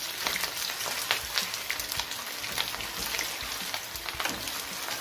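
Raw köfte meatballs shallow-frying in sunflower oil in a pan as more are added: a steady sizzle full of small crackles and pops. This is the quick pre-fry that browns the outside while the inside stays raw.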